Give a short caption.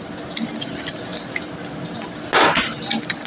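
Sweets and their plastic packaging being handled.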